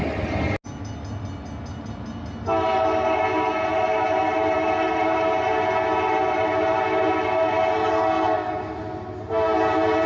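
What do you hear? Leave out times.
Norfolk Southern diesel freight locomotives' multi-note air horn sounding the grade-crossing signal: two long blasts, one short and one long, over the steady low rumble of the engines as the train approaches and passes.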